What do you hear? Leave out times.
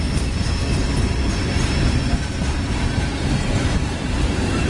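Freight cars of a CSX mixed freight train rolling past: a steady, loud rumble of steel wheels on rail.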